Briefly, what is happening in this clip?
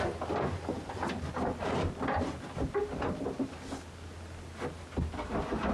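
Handling noise of a person moving about and shifting gear among keyboard stands and guitars.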